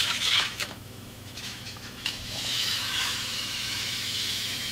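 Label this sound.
craft knife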